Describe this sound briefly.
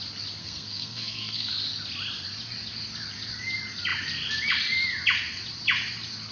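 Forest ambience.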